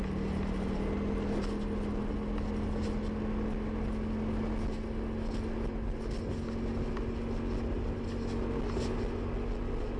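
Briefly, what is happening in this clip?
Motorbike engine running at a steady cruise, heard from the rider's seat with wind rumble on the mic.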